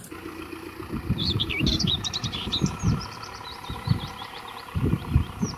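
Small birds chirping in quick, repeated short calls over irregular low thumps and rumble.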